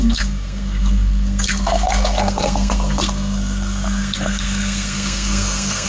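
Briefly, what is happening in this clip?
A run of sharp clicks and crackles.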